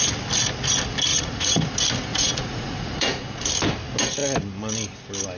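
Socket ratchet wrench clicking as it is swung back and forth on the strut pinch bolt of the steering knuckle, about three clicks a second at first, then a few louder single clicks further apart.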